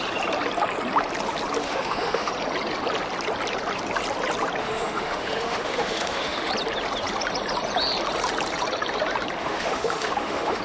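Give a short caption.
Steady rush of a waterfall and stream water over rocks.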